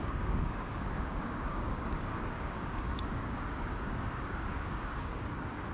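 Steady distant road-traffic noise with a few faint light clicks.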